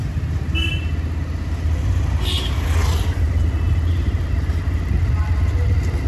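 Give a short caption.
Motorcycle riding along a town street: a steady low engine and wind rumble.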